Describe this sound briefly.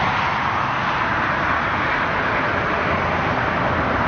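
Airbus A380's four jet engines on final approach and touchdown: a steady rushing noise with no sharp changes.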